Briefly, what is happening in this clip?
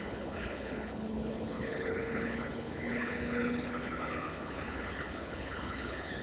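Rainbow lorikeets calling.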